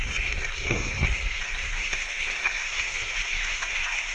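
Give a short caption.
Water splashing and sloshing as people swim in a rock pool, with scattered small splashes over a steady high hiss.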